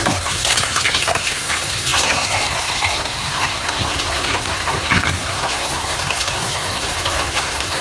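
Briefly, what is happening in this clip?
Water running from a tap into a plastic basin in a sink, with irregular splashes as a sheet of sesame rice paper is dipped and moved through it to soften.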